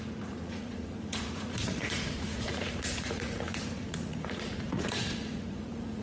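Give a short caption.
Hands handling small plastic Lego pieces and a paper instruction sheet on a table.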